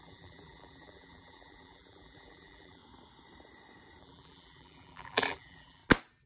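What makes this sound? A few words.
torch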